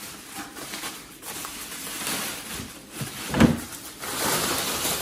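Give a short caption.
Packaging and parts being handled while the brake lathe's chip funnel is unboxed: rustling and scraping.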